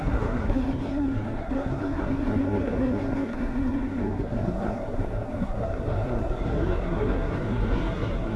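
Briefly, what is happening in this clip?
Motorcycle engine running under way, its pitch shifting up and down several times as the bike changes speed and gear, over steady rushing wind noise on the microphone.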